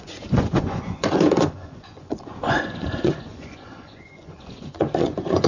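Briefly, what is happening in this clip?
Hands refitting rubber breather hoses and hose clips on a car engine that is not running: scattered clicks, knocks and rubbing of rubber and plastic.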